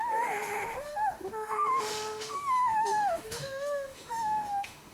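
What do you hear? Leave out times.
Eleven-day-old golden retriever puppies whimpering and squeaking, many short, high, overlapping whines that slide up and down in pitch.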